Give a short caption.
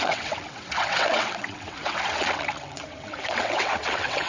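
A person wading through shallow muddy water and tall grass.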